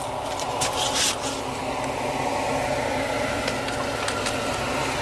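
A steady motor hum, with a few light clicks and knocks from handling.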